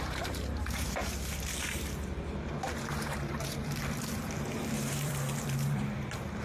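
Water scooped with a plastic bowl from a bin and splashed, in short sloshes and splatters over a steady low hum.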